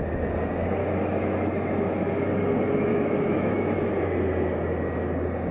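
Peterbilt 320 front-loader garbage truck's diesel engine running as it drives off, getting louder and then easing off, with a faint high whine over it.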